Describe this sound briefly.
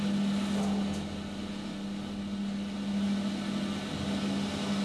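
Steady machine hum: a strong low tone that pulses unevenly.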